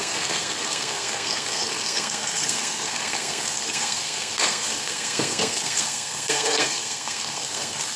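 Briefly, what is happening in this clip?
Vegetable curry simmering and bubbling in a steel pan, a steady sizzling hiss.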